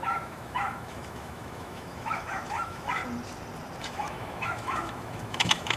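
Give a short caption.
A dog barking repeatedly in short separate barks.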